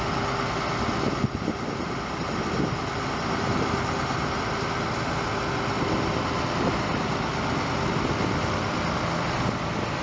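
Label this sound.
truck engine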